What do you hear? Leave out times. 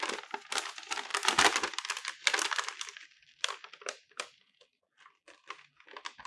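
Large fold-out paper user manual being unfolded and handled.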